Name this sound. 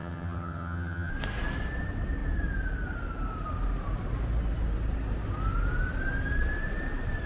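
siren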